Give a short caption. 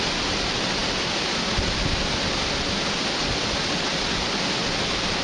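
Running water of a river flowing over rocks, a steady rushing hiss.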